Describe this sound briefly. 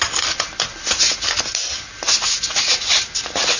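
Small ABS plastic camping lantern being handled and twisted apart in the hands.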